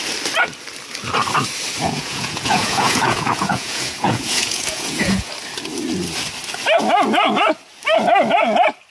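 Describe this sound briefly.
Hunting dogs barking in short repeated bursts at a pig they have found in the undergrowth.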